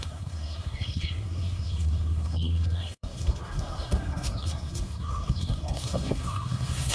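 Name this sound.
bird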